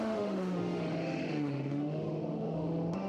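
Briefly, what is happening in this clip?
Ford 6.7 L Powerstroke V8 turbodiesel in a lifted Super Duty pickup, revved up and down again and again, its engine note rising and falling several times. A steady higher tone runs over it.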